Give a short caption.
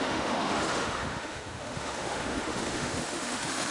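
Wind rushing over the microphone of a camera carried by a downhill skier, together with the hiss and scrape of skis on packed snow.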